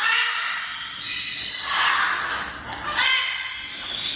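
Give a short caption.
Parrots squawking loudly, about three long calls in a row.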